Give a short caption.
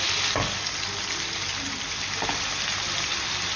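Peshawari chapli kababs shallow-frying in hot oil.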